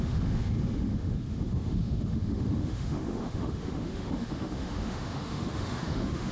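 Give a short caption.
Strong sea wind buffeting the microphone with a heavy, unsteady rumble, over the hiss of small waves breaking and washing up the beach.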